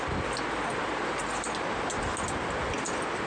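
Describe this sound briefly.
Steel spoon stirring thick semolina-and-yogurt batter in a steel bowl: soft scraping and a few light metal clinks over a steady background hiss.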